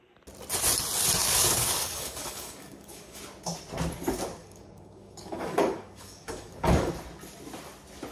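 A plastic grocery bag rustling loudly close by, then a series of knocks and bumps of things being handled in a kitchen, the sharpest about two-thirds of the way through.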